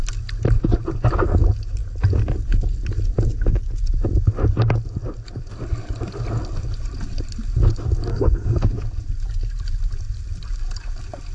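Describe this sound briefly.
Water heard with the microphone underwater: muffled sloshing and gurgling over a steady low rumble.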